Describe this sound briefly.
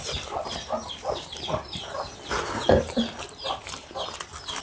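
Chickens clucking in the background.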